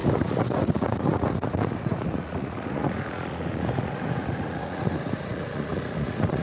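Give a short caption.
Motorcycle being ridden at road speed: wind buffeting the microphone over the steady drone of the engine.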